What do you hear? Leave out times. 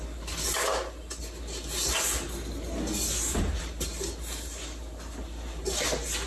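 A rubber spatula scraping thick cookie dough off a mixer paddle and against a stainless steel mixing bowl, in irregular soft scrapes and light taps.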